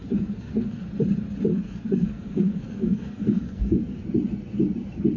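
Fetal heart monitor's Doppler speaker playing the baby's heartbeat as a steady, rhythmic whoosh-whoosh at about two beats a second, a normal fetal heart rate.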